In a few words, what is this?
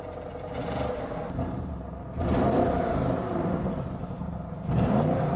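car engine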